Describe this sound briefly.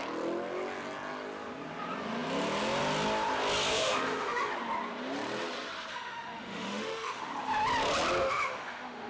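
A car doing a burnout.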